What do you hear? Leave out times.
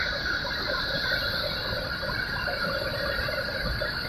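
Steady rushing roar of a fast mountain river's white-water rapids and a waterfall pouring into them.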